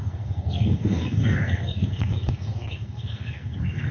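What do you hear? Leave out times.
Small birds chirping and calling in short notes.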